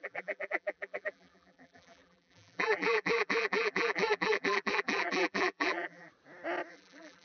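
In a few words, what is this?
duck call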